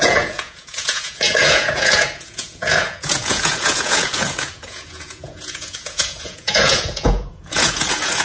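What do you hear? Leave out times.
Plastic biscuit packaging crinkling and dry biscuits clattering into a plastic food-chopper bowl.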